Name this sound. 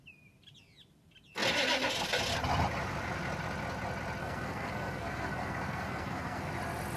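truck engine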